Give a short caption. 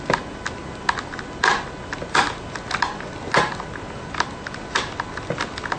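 Irregular sharp clicks and taps of hard plastic, a few louder than the rest, as the plastic housing of an Electrolux steam iron is handled and worked at with a small hand tool.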